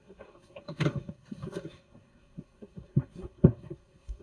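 Scattered light clicks and soft knocks of a wrench working the 24 mm air-spring top cap nut loose on a RockShox Reba fork crown. The cap was not tight at all.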